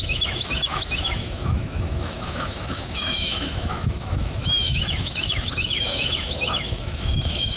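A songbird chirping in short, repeated bursts of quick phrases, over the scuffing of dogs' paws on leaf-littered dirt as they trot and run along a fence.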